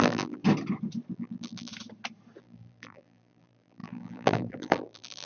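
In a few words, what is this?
clicks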